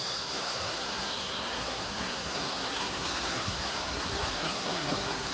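Small lake waves washing against a rocky shoreline, a steady wash with wind gusting on the microphone.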